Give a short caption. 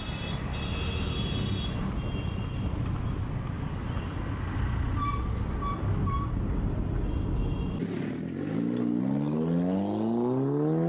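Wind on the microphone and traffic noise while riding close behind a modified Honda Accord with a valvetronic exhaust.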